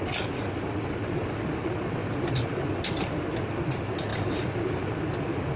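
Sharp clicks and small cracks of an eggshell being tapped and broken open by hand: one stronger crack about half a second in, then a scattered run of smaller clicks midway, over a steady background hiss.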